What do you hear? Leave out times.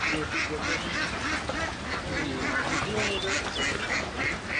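A flock of ducks quacking faintly.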